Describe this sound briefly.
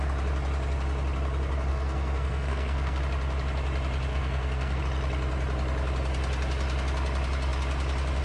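Farm tractor engine running steadily as its front-end loader carries a heavy oak log.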